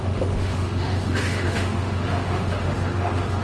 Burgess Road, Southampton, UK - 053 Night bus